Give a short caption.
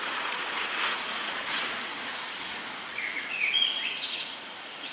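Small songbird chirping in two short twittering bursts.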